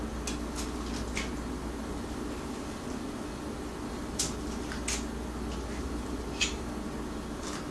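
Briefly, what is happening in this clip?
Metal cookie scoop clicking and scraping as stiff batter is scooped from a steel pot and dropped onto a wax-paper-lined cookie sheet: a dozen or so light, scattered clicks and taps over a steady low hum.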